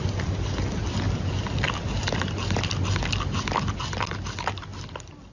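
A dog chewing something crunchy: irregular sharp crunches over a steady background hiss, fading out near the end.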